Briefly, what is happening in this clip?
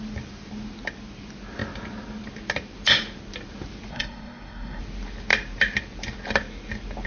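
Metal lock pick and tension wrench clicking in the keyway of a brass Yale pin-tumbler cylinder: irregular small ticks with a few sharp, much louder snaps. The pins are being worked again after a lost false set, trying to set them back.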